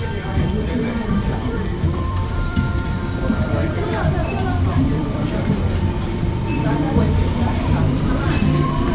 Longjing Station, 台中市龍井區龍泉里 - In the station hall
In the station hall
Longjing District, Taichung City, Taiwan